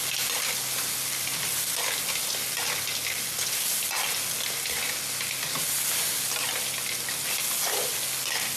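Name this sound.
frying food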